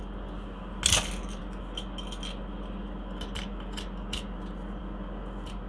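Deburring tool scraping leftover brim off the edges of a 3D-printed PLA part. One sharper scrape comes about half a second in, followed by scattered small scrapes and clicks.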